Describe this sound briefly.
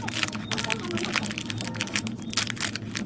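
Plastic snack wrappers crinkling and rustling as they are handled and opened, a dense run of small crackles.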